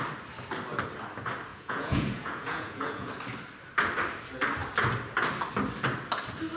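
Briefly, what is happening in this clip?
Table tennis balls being hit in rallies: a quick run of sharp clicks of the celluloid-type ball on bats and table, broken by short pauses between points, from more than one table at once.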